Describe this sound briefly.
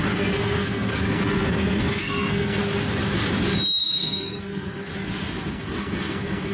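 Freight train of tank cars rolling past: steady rumble of steel wheels on rail with repeated short high squeals and some clickety-clack.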